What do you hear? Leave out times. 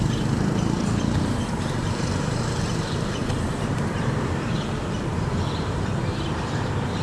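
Steady low outdoor rumble, like distant traffic.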